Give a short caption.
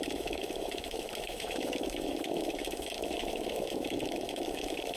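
Underwater ambience under a pier, recorded through a GoPro housing.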